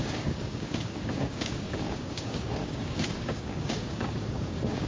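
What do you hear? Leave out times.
Steady low hiss of background noise inside an ice-fishing shelter, with a few faint clicks and taps scattered through it.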